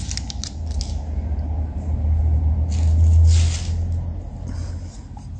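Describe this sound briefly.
Small metal engine parts being handled and fitted by hand: a run of light clicks and scrapes as the piston, wrist pin and needle bearing go onto the connecting rod of a small scooter engine.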